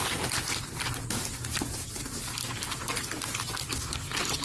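Plastic bag of flour crinkling and rustling as it is tipped and shaken out into a stainless steel bowl: an irregular run of small crackles.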